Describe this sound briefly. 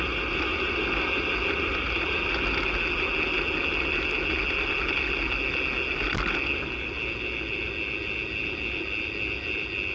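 Wind rushing over a bike-mounted camera and tyre noise during a fast road-bike descent, steady and loud, with two sharp knocks late on.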